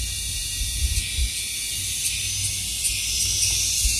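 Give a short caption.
Loud insect chorus.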